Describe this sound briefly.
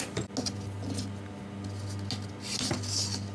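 Light clicks of a metal ruler being picked up and set down on a wooden board.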